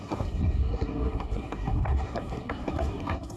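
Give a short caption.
Several people running on asphalt: quick, uneven footfalls, with a low rumble from the handheld phone being jostled as its holder runs.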